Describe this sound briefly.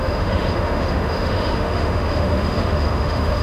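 CSX diesel locomotives hauling a manifest freight train on the approach, a steady low engine rumble.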